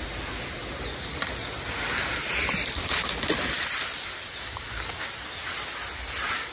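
Outdoor ambience by a pond: a steady low wind rumble on the microphone with a few faint, short, high bird chirps. About two and a half seconds in there is a brief cluster of clicks and rustling.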